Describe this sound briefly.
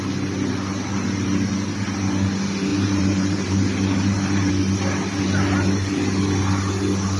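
A single facer corrugated cardboard production line running with a steady low machine hum made of several held tones.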